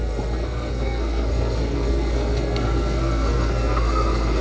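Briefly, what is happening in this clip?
Heavy diesel construction-machine engine running steadily.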